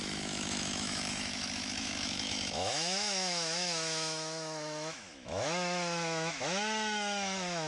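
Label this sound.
chainsaw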